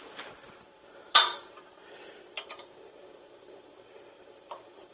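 Small metal parts and tools being handled on a milling machine table: one sharp metallic clack about a second in, then a few faint clicks.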